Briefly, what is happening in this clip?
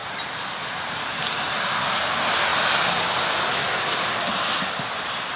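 Road traffic going by.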